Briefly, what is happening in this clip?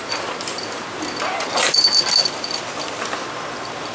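Pug puppy eating at its food bowl: irregular small clicks and crunches of food and the bowl being nosed.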